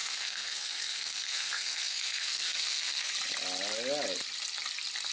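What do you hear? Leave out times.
Whole sprats frying in hot oil in a pan: a steady high sizzle with fine crackling spatters.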